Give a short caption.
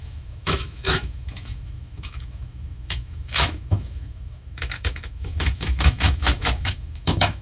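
Scattered sharp clicks and quick runs of ticking from a small screwdriver working the screws of an HP Folio 9480m laptop's plastic bottom cover.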